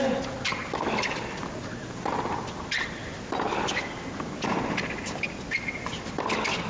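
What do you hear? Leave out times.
Tennis ball struck back and forth in a long baseline rally on a hard court.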